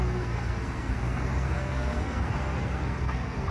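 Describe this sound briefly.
Diesel engine of a Liebherr wheel loader running as the loader drives and manoeuvres.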